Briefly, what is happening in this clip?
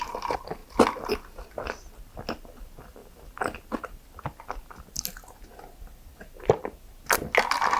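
Close-up eating sounds: a person biting and chewing cinnamon rolls.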